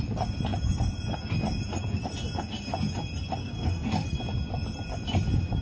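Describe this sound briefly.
A horse's hooves clip-clopping in a steady, even rhythm on a hard road, over a continuous low rumble.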